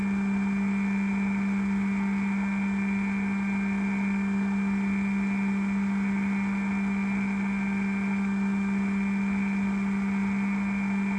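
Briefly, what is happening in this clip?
Bixler v1.1 RC plane's electric motor and propeller running at steady throttle in flight, heard from the onboard camera: a loud, constant hum at one unchanging pitch.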